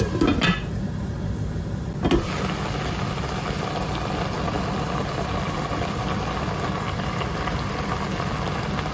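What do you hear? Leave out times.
Beef, onion and carrot cooking in a pot on the stove: a steady sizzling and simmering hiss.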